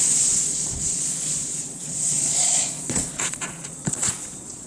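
Rubbing and handling noise on a handheld phone's microphone, swelling and fading, with three sharp clicks in the second half.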